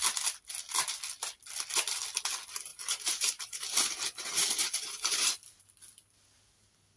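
Thin clear plastic packaging bag crinkling and rustling as it is opened and a folded piece of fabric is pulled out of it; the rustling stops about five and a half seconds in.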